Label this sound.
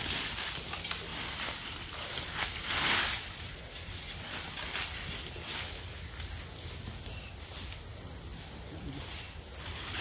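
digging tool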